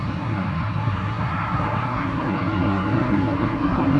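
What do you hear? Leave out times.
Loaded tank cars of an oil train rolling past on the rails: a steady, continuous rumble with a few faint thin high tones running over it.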